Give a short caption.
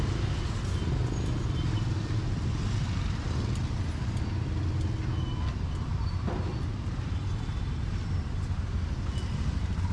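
Busy street-market ambience: a steady low rumble of passing motor traffic under a general hubbub.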